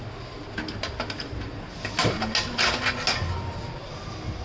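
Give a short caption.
Steel cover plate of an HP LaserJet Pro M25/M26 printer chassis being worked loose and lifted off.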